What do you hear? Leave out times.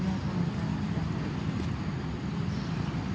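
A steady low outdoor rumble, like wind on the microphone or distant traffic, with no clear sound from the monkeys.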